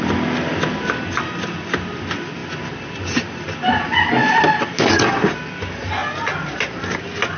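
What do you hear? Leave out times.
Irregular light metallic clicks and taps of bolts and engine parts being handled as the covers go back on a Honda Click 125 scooter engine after valve clearance adjustment.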